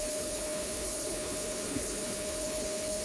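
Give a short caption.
Erbauer ERB561SRG 700 W HVLP paint sprayer's turbine running steadily while spraying thinned masonry paint: one steady whine over a hiss.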